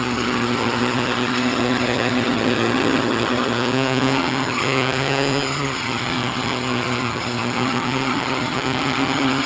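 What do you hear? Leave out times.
MikroKopter hexacopter's six electric motors and propellers running with a steady multi-tone hum, pitch shifting with the throttle.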